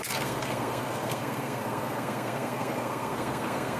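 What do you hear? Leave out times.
A steady, low engine drone.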